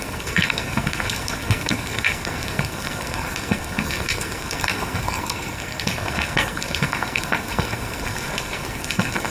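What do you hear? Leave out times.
Underwater ambience recorded by a GoPro on a rocky reef.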